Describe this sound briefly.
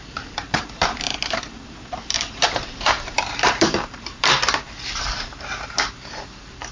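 Clear plastic blister tray around a model airliner crinkling and clicking as it is handled and pried open.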